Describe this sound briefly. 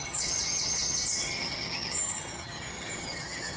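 Wild birds singing over a steady outdoor background hiss.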